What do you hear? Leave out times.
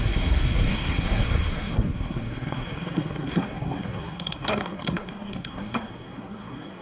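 Wind buffeting the action camera's microphone and tyre rumble as a Santa Cruz Megatower mountain bike rolls fast down a dirt trail.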